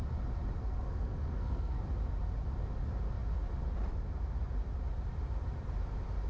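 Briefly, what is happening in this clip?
Car driving, with a steady low rumble of engine and tyre noise.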